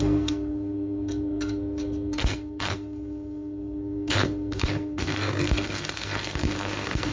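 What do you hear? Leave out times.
Stick (arc) welder humming steadily, with a few sharp clicks as the electrode touches the work.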